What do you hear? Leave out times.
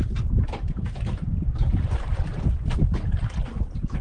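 Wind buffeting the microphone, with water slapping against the wooden hull of an outrigger boat drifting at sea. It is an irregular low rumble with short splashy spikes, and no engine running.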